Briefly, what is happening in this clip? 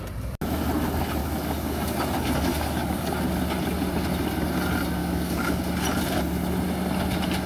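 Diesel engine of a heavy construction machine running steadily at a low pitch.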